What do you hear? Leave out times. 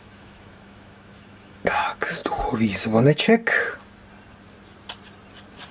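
Small stainless-steel atomizer parts being handled and screwed together.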